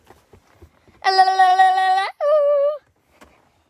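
A child's voice sings out two loud notes, a held, steady 'ahh' of about a second followed by a shorter, wavering one that falls slightly.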